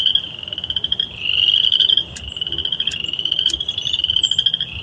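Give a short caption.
Spring peepers calling in chorus: short, high, upslurred peeps.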